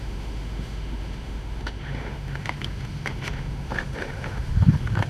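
Snail shells clicking against each other and against a clay pan as they are stirred with a knife: scattered light clicks that come more often in the second half, with a dull knock near the end.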